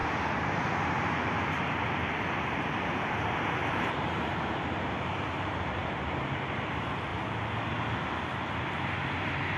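Steady outdoor traffic noise: an even, unbroken noise with no distinct tones or knocks.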